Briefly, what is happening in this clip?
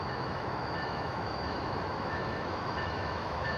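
Amtrak passenger train with a Siemens Charger diesel locomotive approaching a station. A bell rings steadily.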